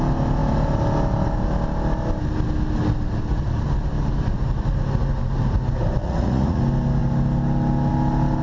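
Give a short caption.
Porsche 914's 2.0-litre air-cooled flat-four, running on Megasquirt 2 injection through 40 mm individual throttle bodies, heard from inside the cabin while driving.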